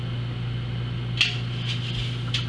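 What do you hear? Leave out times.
A plastic breadcrumb canister being opened and handled.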